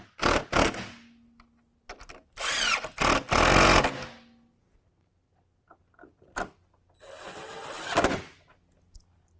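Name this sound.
cordless drill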